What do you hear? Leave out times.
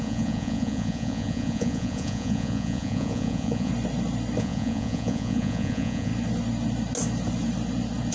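Scattered short, sharp metallic clicks and snaps of a hand tool prying nickel-strip tabs off the cells of a lithium battery pack.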